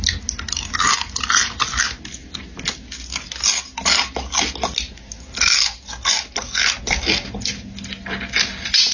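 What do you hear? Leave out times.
Whole seasoned baby crabs being bitten and chewed, shells and all, in repeated bursts of loud crunching with short pauses, over a low steady hum.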